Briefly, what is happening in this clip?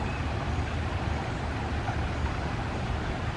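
Shallow stream running steadily, with short high bird chirps now and then.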